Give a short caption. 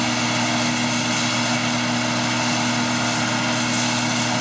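Case IH 2388 Axial-Flow combine harvester threshing wheat: a steady diesel engine drone under several steady whines from the threshing machinery.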